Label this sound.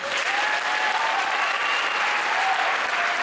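audience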